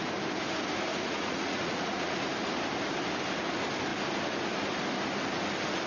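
Steady, even rushing noise of factory machinery, with a faint low hum in it and no separate knocks or voices.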